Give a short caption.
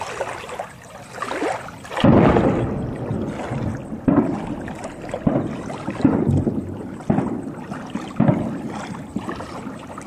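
Distant fireworks: a rapid series of sharp booms echoing and rumbling.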